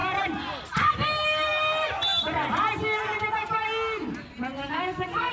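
Men's voices shouting and calling among a crowd of spectators at a volleyball match, with one long held shout about a second in. A single sharp smack about half a second in, a volleyball being struck.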